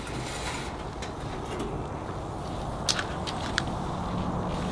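Oysters in their half shells sizzling and bubbling on a grill rack over charcoal, with two sharp clicks of the metal rack being handled about three seconds in and just before four. A low steady hum comes in near the end.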